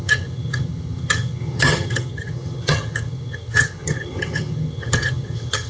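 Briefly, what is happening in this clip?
Hook pick and tension wrench working the pins of a 38 mm Ace brass padlock during single-pin picking: faint, irregular metallic clicks and ticks as the pick lifts and sets pins in the keyway, over a steady low hum.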